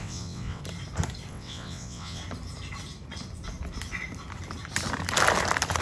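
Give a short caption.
Rustling handling noise from a phone being carried, with soft footsteps and scattered small clicks.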